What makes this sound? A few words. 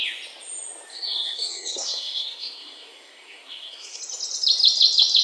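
bird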